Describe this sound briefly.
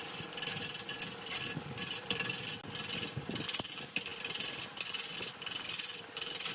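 A tool scraping and rasping against wood in repeated, irregular strokes.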